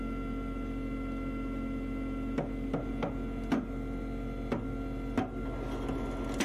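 American Harvest 6039 corn stove's stirring burn-pot agitator snapping: about seven sharp, irregular knocks from about two and a half seconds in, the loudest near the end, over the steady hum of the stove's motors. The stirrer is in a bind and catching.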